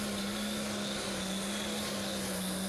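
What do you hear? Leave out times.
Modified tractor's diesel engine running flat out under full load as it drags a tractor-pulling sled. It makes a loud, steady high-revving drone that wavers only slightly in pitch.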